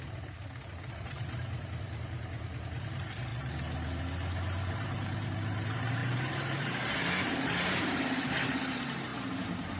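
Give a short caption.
Nissan Diesel 10PD1 V10 bus diesel engine running out of its vehicle on a test.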